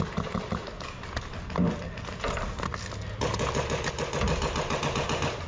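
Airsoft rifle firing: a run of rapid shots, a thud about two seconds in, then a faster, denser stream of shots from about three and a half seconds in, with a brief break near the end.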